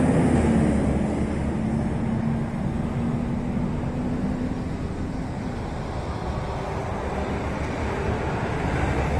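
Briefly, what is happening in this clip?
Wind rushing over the microphone of a camera on a moving bicycle, mixed with the rumble of street traffic.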